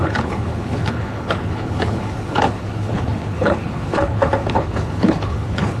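Irregular light clicks and knocks, a few a second, over a steady low hum.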